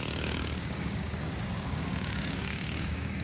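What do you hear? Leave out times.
Several riding lawn mower and garden tractor engines running at once, a dense, loud engine drone.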